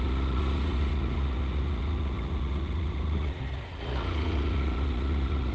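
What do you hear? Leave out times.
A vehicle engine running under steady load.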